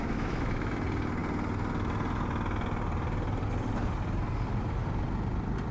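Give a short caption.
Motorcycle engine running on the move, under a steady rumble of wind and road noise.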